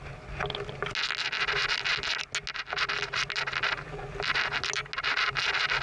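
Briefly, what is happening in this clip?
Scattered clicks and knocks.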